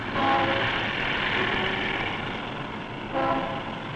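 City street traffic with car horns: a steady rush of traffic, with a horn blast about half a second in and another near the end.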